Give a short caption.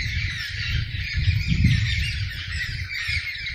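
Many small birds chirping and twittering at once in a dense, faint chorus, over a low, uneven rumble on the microphone.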